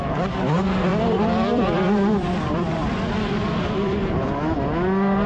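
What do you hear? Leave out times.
Yamaha YZ125's two-stroke single-cylinder engine under hard riding, loud and continuous, its pitch climbing and dropping back again and again as the throttle opens and closes.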